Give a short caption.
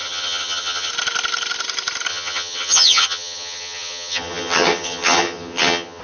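Hydraulic shop press squeezing a scrap metal part.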